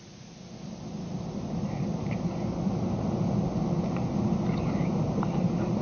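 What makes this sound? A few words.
rumble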